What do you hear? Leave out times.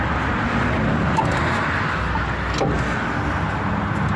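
Hand-tool work on a truck's front suspension: small metal clicks and knocks as the lower ball joint's bolts are fitted.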